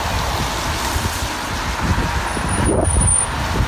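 Street traffic: a van drives past on the road, over a steady low rumble, with a louder rush about three seconds in.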